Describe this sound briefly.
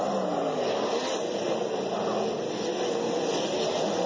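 Winged sprint cars racing on a dirt oval, their 410 V8 engines running at high revs, several overlapping engine notes wavering up and down as the cars power through the turn and past.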